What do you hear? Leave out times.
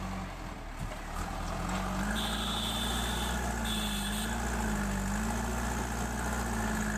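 JCB backhoe loader's diesel engine running, its pitch rising and falling again and again as the machine works its front loader bucket and manoeuvres.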